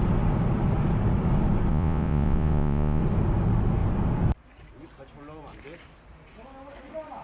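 Steady low road and engine rumble inside a moving car's cabin. It cuts off suddenly about four seconds in, and quieter outdoor sound with people's voices follows.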